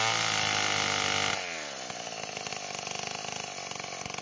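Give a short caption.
Stihl chainsaw with a 36-inch bar cutting coconut-palm lumber.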